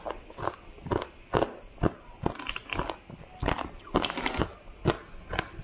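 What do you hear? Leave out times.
Pieces of coloured ice crunched between the teeth, close to a clip-on microphone.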